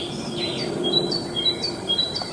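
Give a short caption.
Wild songbirds singing and calling over faint steady background noise.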